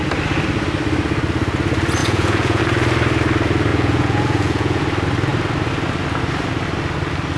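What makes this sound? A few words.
engine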